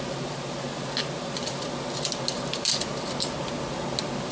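Light irregular clicks and ticks of fingers handling a laptop's backlight inverter wiring and plastic screen frame at the hinge, the sharpest tick about three seconds in, over a faint steady hum.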